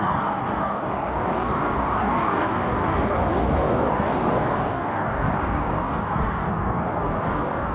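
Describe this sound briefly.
Dual-carriageway traffic passing: a steady rush of tyre noise from cars and heavy lorries.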